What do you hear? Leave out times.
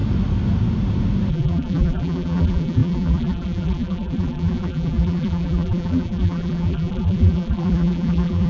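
Jet airliner's engines running at idle on the ground, heard inside the passenger cabin as a steady low rumble.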